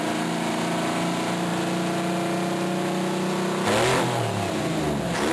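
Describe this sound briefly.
Detroit Diesel 12V-71 two-stroke V12 diesel of a 1974 Kenworth running.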